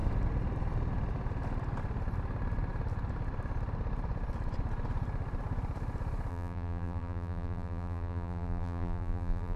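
Single-cylinder engine of a BMW G310GS motorcycle running steadily while riding along a rough, broken dirt road.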